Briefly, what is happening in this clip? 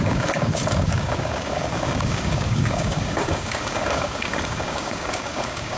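Plastic wheels of a CAT ride-on toy dump truck rolling over rough pavement as it is pushed, with a low rumble and scattered clicks and knocks.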